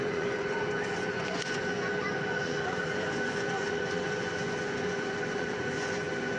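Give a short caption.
Airliner engines heard from inside the passenger cabin: a loud, steady rushing noise with several steady whining tones held through it.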